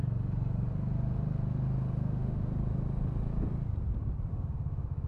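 Bajaj Dominar 400's single-cylinder engine running at low road speed: a steady low engine note that drops a little about four seconds in.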